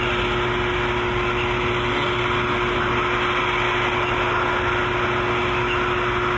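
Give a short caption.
Steady hiss with a constant electrical hum from a nest camera's outdoor microphone feed; no owl calls.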